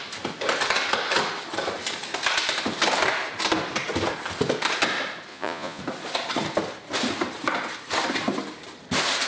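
Packing tape being ripped off a cardboard shipping box and the flaps pulled open, giving repeated noisy tearing and scraping with sharp crackles.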